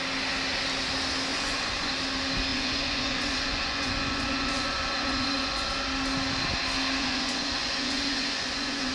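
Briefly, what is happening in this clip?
Jet airliner engines running at taxi power, the CFM56 turbofans of a Boeing 737-900ER: a steady jet rumble with a low hum and a thin, steady high whine.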